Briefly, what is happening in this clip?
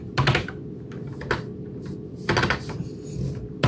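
Typing on a computer keyboard: four short bursts of keystrokes with pauses between them.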